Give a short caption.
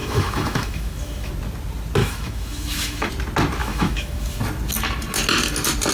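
Art supplies being tidied away on a desk.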